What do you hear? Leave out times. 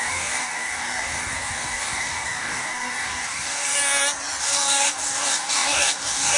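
Foredom flex-shaft rotary tool running steadily while carving a wooden knife handle.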